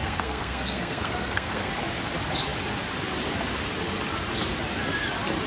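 Steady rushing of water: the mountain stream cascading down the rocky valley beside the path, a constant even hiss.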